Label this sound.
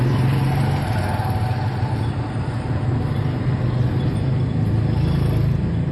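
motorcycle engine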